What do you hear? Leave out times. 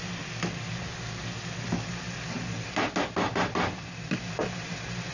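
Steak strips and red bell pepper sizzling in a frying pan while a slotted spatula stirs and scrapes them.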